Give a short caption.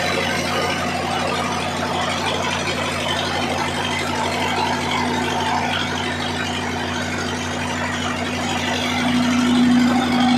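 Old Belarus tractor diesel engine running steadily under load, turning a flour mill (aata chakki) through pulleys and flat belts while the mill grinds grain.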